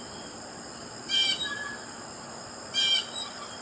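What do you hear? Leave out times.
Blue jay calling.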